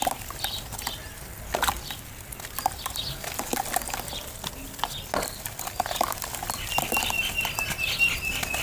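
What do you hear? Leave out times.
Hands crumbling clods of dry dirt into a basin of muddy water: irregular crackles and sharp clicks as the chunks break, with small splashes and drips. A bird chirps in quick runs a few times in the background.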